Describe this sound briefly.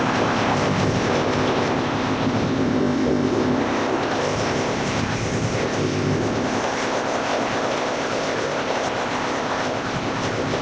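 Motorcycle engine running on the move.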